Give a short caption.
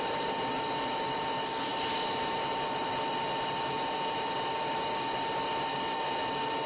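Light aircraft's engine and propeller running loud and steady, heard from the cockpit as it taxis.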